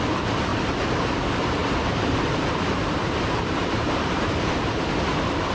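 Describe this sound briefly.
Steady rush of white water pouring over boulders in a rainforest creek's cascades below a waterfall, loud and unbroken.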